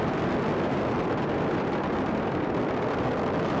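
Space shuttle's solid rocket boosters and three main engines firing during ascent: a steady, even rush of rocket noise with no breaks or changes.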